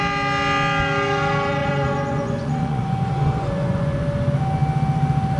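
Diesel locomotive horn sounding one chord of several notes for about three seconds over the locomotive's engine rumble. Behind it a level-crossing warning alarm alternates between two tones about once a second.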